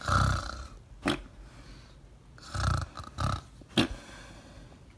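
A person imitating snoring: two snores about two and a half seconds apart, each followed by a short sharp puff of breath.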